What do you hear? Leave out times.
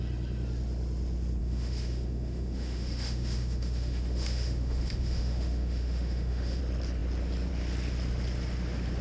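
Steady low drone of an idling engine.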